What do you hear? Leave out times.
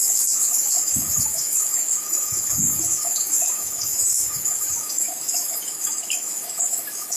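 Heavy rain pouring onto a balcony and its potted plants, with splashing and dripping water.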